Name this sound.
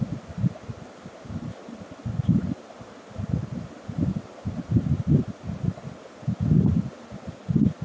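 microphone noise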